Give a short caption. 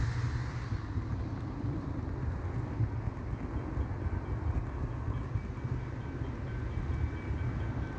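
O gauge model train running along its track, heard from a camera riding on one of its cars: a steady rumble and clatter of the wheels on the rails.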